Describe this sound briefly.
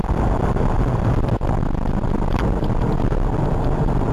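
Volkswagen Golf Mk5 1.4 TSI four-cylinder engine with a K&N cold air intake, heard from inside the cabin on a hard track lap, together with loud road and wind noise.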